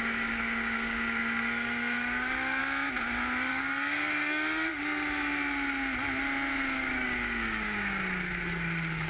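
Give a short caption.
Sport motorcycle engine heard close to its carbon-fibre slip-on silencer while riding, with steady wind rumble underneath. The engine note rises and falls in long sweeps with the throttle through the bends, with a few short sudden steps in pitch.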